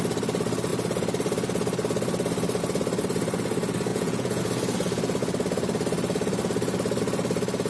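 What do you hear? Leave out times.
Engine of the vehicle being ridden in, running at a steady speed with a constant-pitched drone and road noise, heard from on board while driving.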